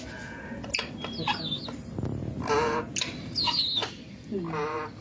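Bird calls, most likely from a caged Indian ringneck parakeet: a few short, sharp high calls that bend in pitch, and two longer wavering calls about two and a half and four and a half seconds in, the second falling in pitch.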